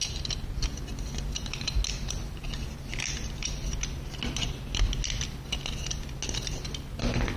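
Plastic building-block marble-run pieces being handled and fitted together by hand: a run of small, irregular clicks and scrapes of plastic on plastic, the sharpest about three seconds in.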